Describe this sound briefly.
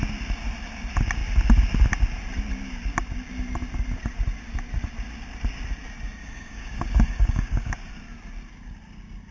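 Motorcycle engine running under the rider on a rough gravel track.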